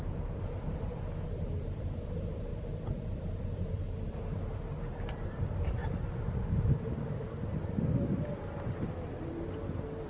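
Steady low rumble with a faint constant mechanical hum, the rumble swelling and easing as wind buffets the microphone.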